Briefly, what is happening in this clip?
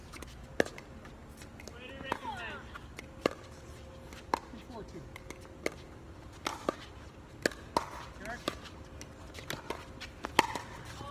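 Pickleball paddles striking a plastic pickleball in a doubles rally.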